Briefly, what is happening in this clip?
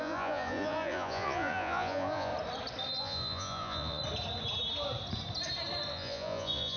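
Basketball game sounds in a large gym: a ball bouncing on the hardwood floor, occasional high sneaker squeaks, and indistinct voices of players and spectators calling out.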